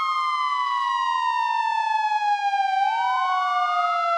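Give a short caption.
Fire truck siren wailing.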